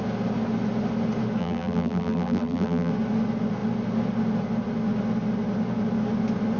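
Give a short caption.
Kitchen range-hood exhaust fan running with a steady, even hum over a wok on the stove.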